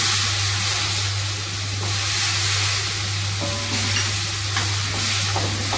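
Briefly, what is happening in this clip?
Drumstick pieces dropped into hot oil in a kadai, sizzling and frying as they are stirred with a spoon; the sizzle starts suddenly just after they go in and holds steady.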